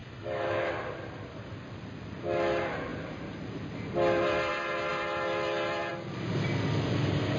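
A diesel locomotive's multi-chime air horn sounds three times: two short blasts, then a long one of about two seconds. Low train rumble follows.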